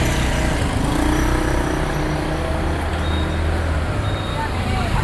Ln., Minzu Rd., Tamsui Dist. - Traditional markets